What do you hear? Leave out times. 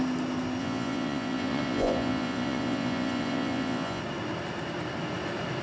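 Steady drone of running precision air-conditioning units and fans.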